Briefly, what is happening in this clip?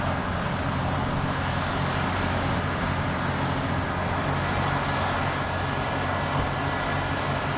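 Claas Lexion 8900 combine harvester running steadily under load while cutting and threshing grain: an even engine drone mixed with the rushing noise of the threshing machinery and cutterbar.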